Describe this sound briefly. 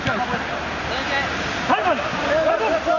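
Players shouting and calling to each other during a mini-football match, in many short overlapping calls, with occasional thuds of the ball being kicked.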